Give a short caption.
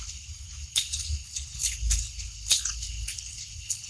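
Close-miked mouth eating sounds.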